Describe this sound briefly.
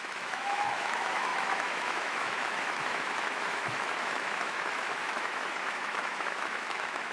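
Large audience applauding.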